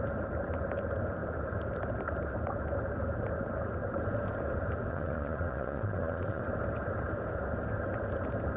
SBG, Gorg Negre - Torrent del Infern (hidro2)
Exploración con hidrófonos del torrente y la cascada.
20 July 2011, 15:07